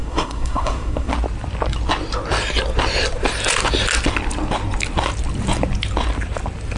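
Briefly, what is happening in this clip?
Close-miked crunching and chewing of pani puri (golgappa): crisp fried shells crack as they are broken open by thumb and bitten, with chewing between, and a few cracks are much sharper than the rest.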